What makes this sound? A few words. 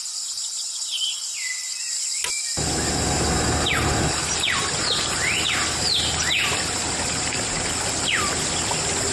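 toy motor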